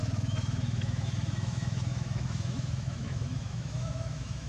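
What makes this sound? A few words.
motorcycle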